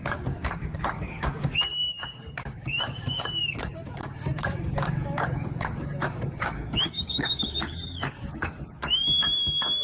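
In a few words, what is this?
clapping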